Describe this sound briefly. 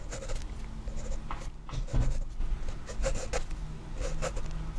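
Graphite pencil scratching and shading on paper in quick, irregular strokes, picked up close by a clip-on microphone on the drawing wrist. A few louder bumps come along the way.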